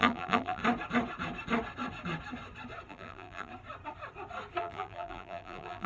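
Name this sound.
file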